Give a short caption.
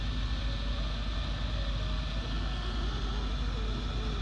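Hot air rework gun blowing a steady stream of hot air onto a graphics card's GPU chip to reflow it.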